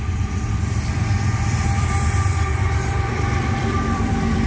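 Norfolk Southern diesel-electric freight locomotives passing at close range: a loud, steady low engine rumble with wheel-on-rail noise, swelling slightly as the second unit comes alongside.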